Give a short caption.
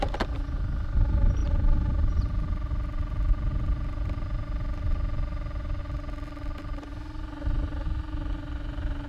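Wind rumbling on the microphone over a steady whine, with a few sharp clicks and knocks as hands work on an Arrma Typhon RC buggy.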